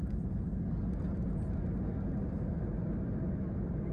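Loud, steady rumble inside the cabin of an Airbus A321 rolling out on the runway just after touchdown: engine and wheel noise with no breaks.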